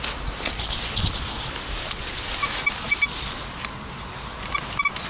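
Thracian metal detector giving short target beeps as its coil is swept over the hole: three quick beeps about two and a half seconds in and two more about four and a half seconds in. A couple of sharp clicks come about half a second in.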